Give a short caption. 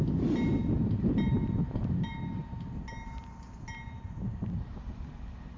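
Norfolk Southern diesel freight locomotives rumbling as they approach.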